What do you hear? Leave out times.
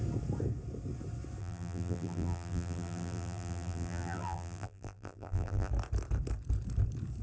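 Field recording of buried explosive charges detonating in soil for a liquefaction blast test: a steady low rumble and hiss.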